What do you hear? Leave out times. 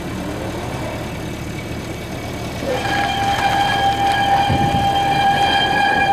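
Great Orme Tramway cable-hauled tramcar approaching and passing on street track, its rumble growing louder.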